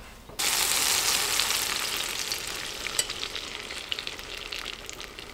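Beaten egg poured into a hot oiled non-stick frying pan, sizzling with scattered crackles. It starts suddenly about half a second in, then slowly eases.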